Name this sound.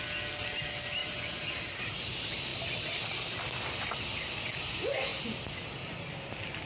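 rooster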